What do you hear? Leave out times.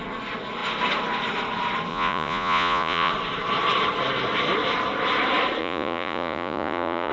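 Four JetsMunt 166 model jet turbines on a large 1:13-scale RC Airbus A380 in a flypast: a steady turbine whine over a rushing noise.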